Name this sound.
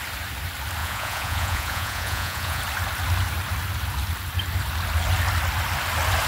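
waves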